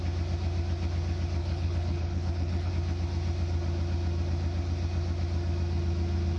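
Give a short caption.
1994 Ford F-150 engine idling steadily after a cold start in freezing weather, heard close at the tailpipe.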